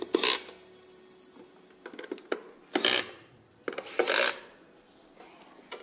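Screwdriver turning metal cam locks in laminate furniture panels to tighten them: three short scraping sounds, with light clicks and knocks in between.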